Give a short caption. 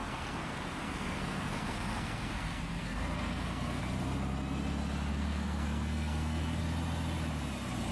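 City buses' engines running as they pull away and pass, the engine note stepping up and down through gear changes over steady road noise.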